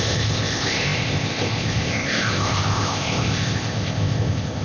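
Egg omelette curry sizzling in a kadai on a low flame, a steady hiss. Under it runs a steady low hum, and there is one faint click about one and a half seconds in.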